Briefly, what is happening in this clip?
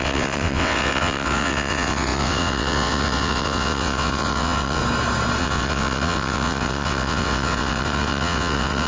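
A 2001 York central air conditioner's outdoor condensing unit running steadily, its condenser fan spinning: a constant low hum with a few faint steady tones over the rush of air.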